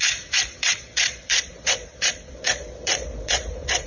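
Hand-held pepper grinder being twisted, its grinding mechanism clicking evenly about three times a second as it cracks peppercorns.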